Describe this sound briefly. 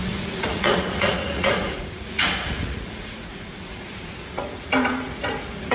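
Dairy milking plant running its wash cycle: a steady hum.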